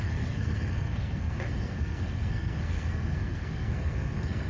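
Steady low rumble of distant street traffic, with a faint steady high tone throughout and one faint tick about one and a half seconds in.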